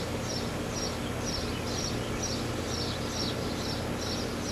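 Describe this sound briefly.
A 4-ton R-22 air-conditioning condenser running with a steady low hum, its compressor kept on for the oil injection.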